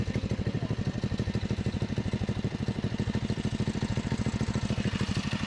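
Cyclekart's small single-cylinder engine idling, a steady, even putter.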